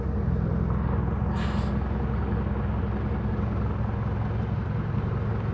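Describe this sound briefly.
Bus diesel engines idling steadily.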